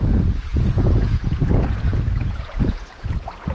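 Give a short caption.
Wind buffeting the camera microphone in loud, uneven gusts.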